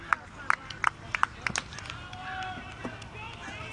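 A quick series of sharp taps, about three a second, stopping about two seconds in, over faint outdoor background noise.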